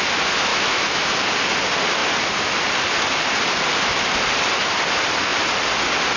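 Steady, even hiss of outdoor noise with no distinct events, like rain or rushing water.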